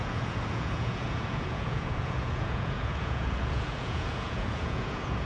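Steady road-traffic noise, a continuous hiss with a low rumble underneath.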